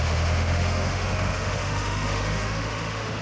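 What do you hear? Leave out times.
Nuffield farm tractor's diesel engine running.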